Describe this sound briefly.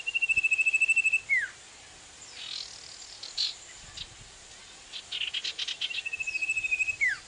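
Sirtu songbird singing.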